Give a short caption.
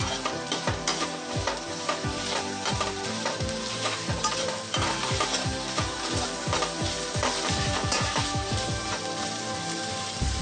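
Dry bombil (Bombay duck) pieces frying in oil with onion and potato in a stainless steel pan, sizzling steadily, while a metal spoon stirs and scrapes the pan with frequent clicks.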